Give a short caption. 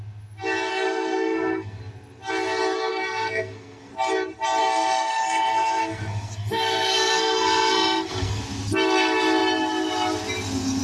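Kansas City Southern diesel locomotive sounding its multi-chime air horn in about a dozen blasts, growing louder as the train nears. The horn is the warning signal for the road crossing ahead.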